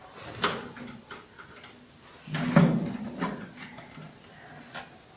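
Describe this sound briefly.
Irregular clicks, knocks and rustling from gloved hands and a crimping tool working wires into the breakers of an electrical distribution panel.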